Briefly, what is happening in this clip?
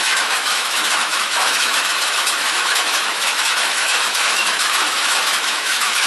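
Steady rain.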